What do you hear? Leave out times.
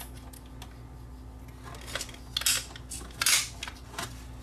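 Irregular clicks, taps and scrapes of hands handling the small plastic parts of a CD player's disc-tray loading mechanism, around its motor pulley and drive belt, over a steady low hum.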